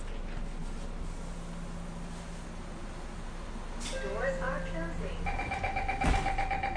Bus ride ambience singapore door open bus buzzer
Zoom H4N